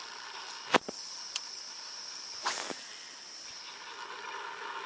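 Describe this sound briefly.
Steady outdoor chorus of frogs and insects.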